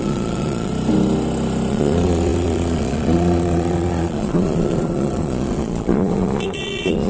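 Yamaha FZ motorcycle's single-cylinder engine running steadily while riding, with wind rush on the handlebar-mounted camera.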